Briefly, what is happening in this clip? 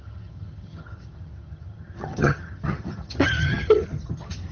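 Dog whimpering with a short high whine, amid scuffling of paws on a fabric bedspread.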